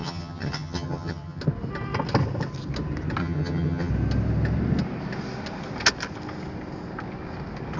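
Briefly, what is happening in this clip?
Inside a moving car.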